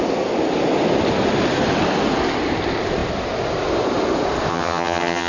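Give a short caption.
Shallow surf washing and churning around the hands in the water, with wind buffeting the microphone.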